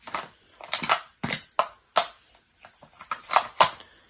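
Plastic makeup compacts and cases clacking against one another as a hand rummages through a packed makeup bag: a string of irregular sharp clicks, loudest near the end.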